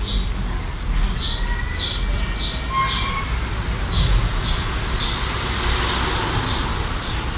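A small bird chirping over and over, short high chirps at about two a second, with a few softer drawn-out notes from another bird early on.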